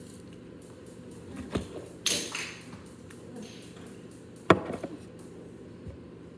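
Handling noises close to the microphone: a knock, then a short rustling hiss, then a sharp, louder knock.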